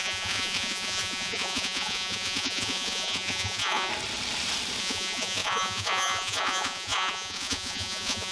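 Sliced red peppers and onions sizzling on a hot flat-top griddle. Metal spatulas scrape and flip them against the griddle surface a few times, mostly in the second half.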